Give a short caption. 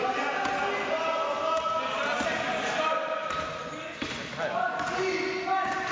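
Basketball game in an echoing sports hall: indistinct shouts and calls from players, with the ball bouncing on the court floor now and then.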